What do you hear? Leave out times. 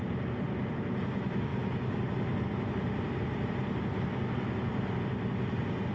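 Mercedes-Benz O 405 city bus's diesel engine running steadily, heard from inside the passenger cabin as a deep, even drone with road and body noise.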